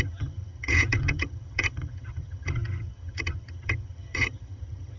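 Irregular clicks and knocks from the fittings of a wooden sailing yacht under way, over a low, gusting wind rumble on the microphone. The clicks come in ones and twos, then die away near the end.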